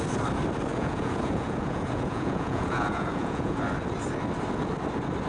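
Steady, even drone of a bus cruising at highway speed, heard from inside the cabin: engine and tyre noise.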